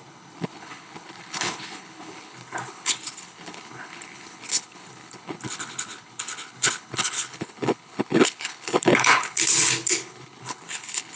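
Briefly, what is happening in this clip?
Paper-craft handling noises.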